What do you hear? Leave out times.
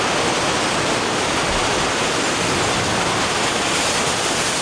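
Heavy storm surf, roughly 20-foot seas, breaking over a rocky basalt shore: a steady, continuous rush of churning waves and whitewater.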